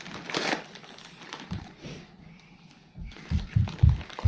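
Gift paper crinkling as a present is handled, then a quick run of low thumps near the end.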